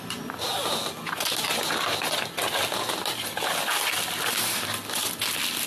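Plastic packaging crinkling and rustling as a cardboard box is opened and its bagged contents are pulled out: an irregular run of crackles and small clicks, busier from about one and a half seconds in.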